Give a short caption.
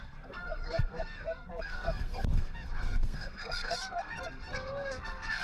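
Canada geese honking.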